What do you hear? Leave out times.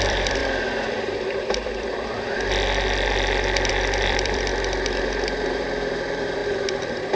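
Honda Transalp XL600V's V-twin engine running while riding.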